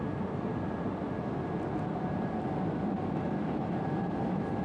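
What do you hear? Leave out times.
E6 series Super Komachi shinkansen standing at the platform with its onboard equipment running: a steady hum and hiss, with a constant high tone and a whine that slowly rises in pitch.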